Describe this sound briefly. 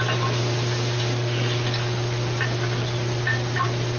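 A quiet room with a steady low hum and a few faint, scattered small clicks and ticks.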